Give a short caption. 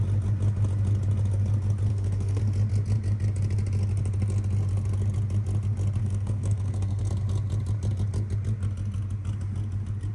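Dodge Viper V10 idling steadily through its side-exit exhausts.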